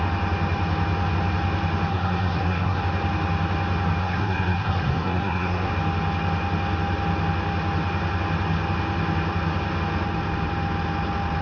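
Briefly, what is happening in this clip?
Harrison centre lathe running steadily under power with its chuck spinning, turning a bar. A steady, high gear whine sits over the low hum of the motor and headstock.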